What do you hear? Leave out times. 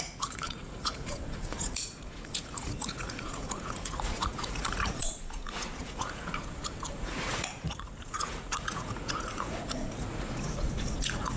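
Bubblegum chewed and cracked close to the microphone: a run of sharp, irregular wet pops and clicks, with soft scratching of a tail comb on an oiled scalp beneath.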